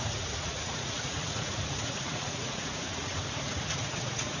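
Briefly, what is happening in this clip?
Steady rain falling on grass and leaves: an even hiss with a few single drops ticking now and then.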